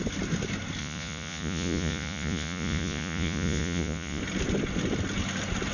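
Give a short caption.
Kubota DC-70 PLUS rice combine harvester running steadily while it cuts and threshes: a continuous diesel engine drone under the rush of the cutting and threshing machinery.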